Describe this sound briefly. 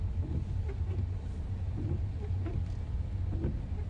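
Steady low rumble of a car driving on a wet road, heard from inside the cabin, with faint scattered taps of rain.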